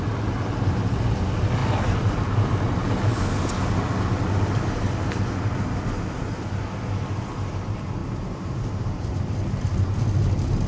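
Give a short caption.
Car driving, heard from inside the cabin.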